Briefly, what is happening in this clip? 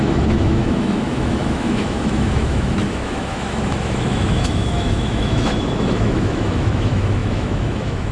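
Gusty wind buffeting the microphone: a loud, low rumbling noise that swells and eases.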